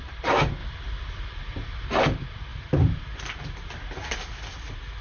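Hands handling and sealing a cardboard card box: two short scraping swishes, a sharp knock about two and a half seconds in, then a spell of light crackly scraping.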